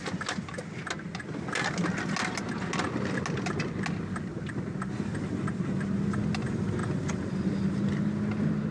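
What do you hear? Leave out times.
Heard from inside a car's cabin on a rutted dirt road: a steady low engine and road rumble.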